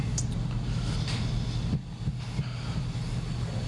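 A loud, steady low hum with a rumbling background noise and no speech.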